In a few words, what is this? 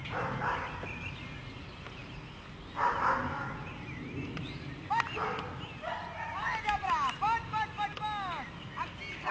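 dog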